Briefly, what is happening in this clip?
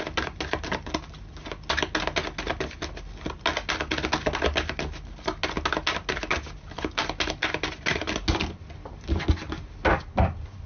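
A deck of oracle cards being shuffled by hand: a long run of quick, soft clicks of card against card.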